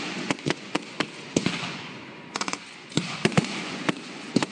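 Fireworks finale: mortar-fired shells going off in quick, irregular succession, a dozen or more sharp bangs over a continuous hiss.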